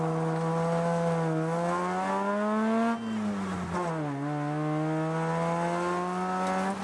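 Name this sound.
car engine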